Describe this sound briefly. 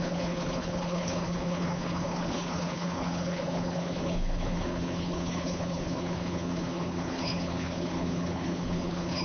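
Triple-wavelength diode laser hair removal machine running with a steady hum from its cooling, and short high beeps, singly and in quick runs of two or three, as its touchscreen is tapped.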